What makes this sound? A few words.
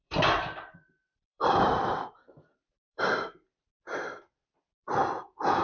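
breathing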